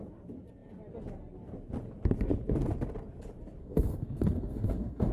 Hartsfield-Jackson Atlanta International Airport, N Terminal Pkwy, Atlanta, GA, USA - At The Security Checkpoint
Arriving at the security checkpoint after waiting in line. This was captured on a Moto G7 Play with the Field Recorder app installed in order to ensure decent audio quality. In this recording, the phone is placed in a bin and brought through the bag checking machine. The acoustics are altered by the placement of the device within the bin. TSA officials and air travelers are heard from all directions.
Fulton County, Georgia, United States, 18 August, 12:26